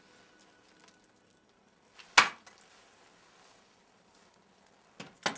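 Sharp knocks in a small room: one loud one about two seconds in, then two close together near the end.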